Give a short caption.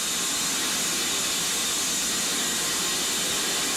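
BR Standard Class 7 'Britannia' steam locomotive 70013 Oliver Cromwell, standing still, letting off steam in a loud, steady hiss.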